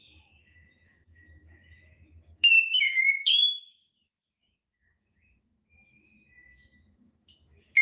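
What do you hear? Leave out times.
Chestnut-capped thrush singing: three loud bursts of quick, sharp whistled phrases.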